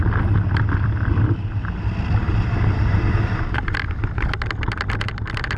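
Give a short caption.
Mountain bike riding fast down a rough gravel track, heard from a camera mounted on the bike: a steady low rumble of tyres and wind buffeting the microphone, with constant rattles and clatters from stones and the bike over the bumps.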